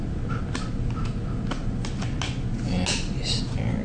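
Trading cards being sorted by hand: light clicks and taps of card edges flicking and cards being set down on stacks, with one sharper click about three seconds in, over a low steady room hum.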